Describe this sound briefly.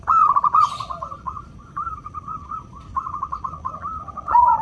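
Zebra dove (perkutut) cooing: phrases of fast, trilling staccato coos repeated with short pauses between them, with thin high chirps now and then.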